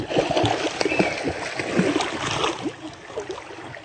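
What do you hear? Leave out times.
River water sloshing and splashing around a floating inner tube, close to the microphone, in uneven surges with a few louder low thuds.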